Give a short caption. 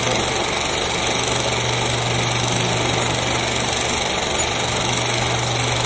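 16 mm film projector running: a steady mechanical hum and rattle with hiss, unchanged through the picture cuts, laid over silent footage.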